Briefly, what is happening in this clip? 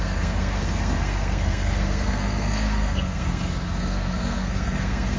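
Kubota B2441 compact tractor's three-cylinder diesel engine running steadily as the tractor is driven slowly.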